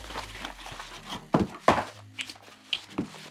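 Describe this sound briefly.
A series of sharp knocks and thunks.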